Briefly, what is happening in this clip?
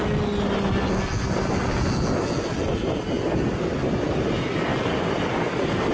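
Racing karts' two-stroke engines running around the circuit, a steady mixed buzz heard from trackside, with wind noise on the microphone.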